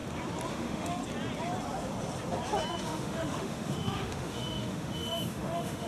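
Distant voices of soccer players and onlookers calling and chatting, over wind noise on the microphone. From about halfway, a high steady beep repeats about three times every two seconds.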